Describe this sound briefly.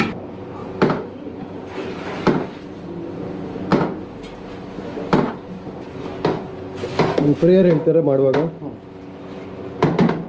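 Long steel ladle clanking against a large copper biryani pot (chembu) as the mutton biryani is stirred.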